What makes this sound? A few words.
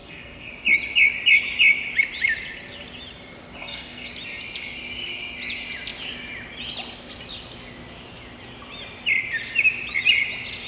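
bird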